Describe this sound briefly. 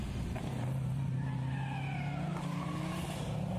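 Drift cars' engines running at high revs, the pitch rising and falling as the cars slide through a corner one after another, with tyre screech as they pass close by.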